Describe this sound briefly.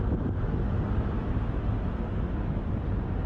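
Busy city road traffic: a steady rumble of cars and buses.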